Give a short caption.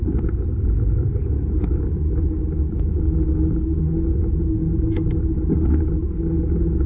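Steady low wind rumble and road noise on a bicycle-mounted camera's microphone while riding along a paved road, with a few small clicks and rattles.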